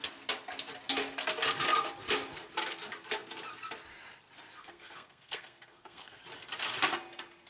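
Stainless-steel toaster shell being slid back down over the chassis by hand: sheet metal scraping, clicking and rattling against the frame, with a louder clank about six and a half seconds in.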